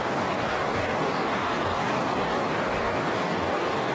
成功里, Puli Township, Nantou County - Brook
Brook, In the river, stream
Zoom H2n MS+XY